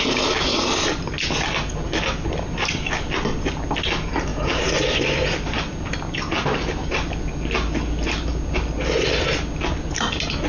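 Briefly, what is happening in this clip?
Close-up eating sounds of two people having hot nurungji porridge and salted seafood side dishes: chewing, a few short slurps, and the small clicks of chopsticks and a spoon against bowls.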